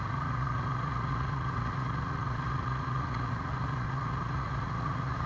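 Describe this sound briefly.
Moto Guzzi V7 Classic's air-cooled transverse V-twin running steadily at road speed through twin megaphone exhausts, heard from the rider's seat.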